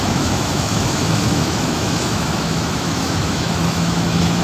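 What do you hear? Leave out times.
Boeing 777-200ER on final approach, its jet engines a distant steady rumble mixed with street traffic noise.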